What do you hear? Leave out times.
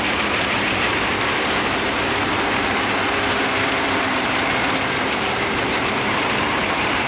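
A freight train rolling by, its wheels clattering on the rails in a steady din.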